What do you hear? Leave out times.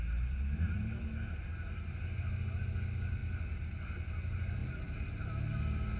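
Cadillac CTS-V's V8 rumbling low at idle on the drag-strip line.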